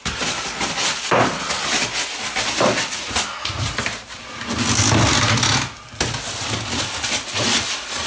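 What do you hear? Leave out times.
Hand brush scrubbing wet ceramic shower tile, with a few sharp knocks and bumps.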